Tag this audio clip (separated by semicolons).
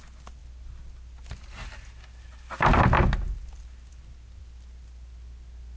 field-recording; impact; pallet; wood